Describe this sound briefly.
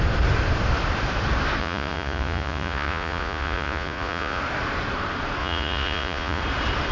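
A column of diesel farm tractors driving past, engines running and tyres on the road.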